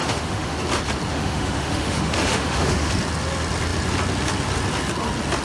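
Doppstadt DW-2560 Bison slow-speed wood shredder running under load. Its diesel engine drones steadily while the toothed shredding shaft crushes logs and stumps with repeated cracks of splintering wood. The sharpest crack comes about two and a half seconds in.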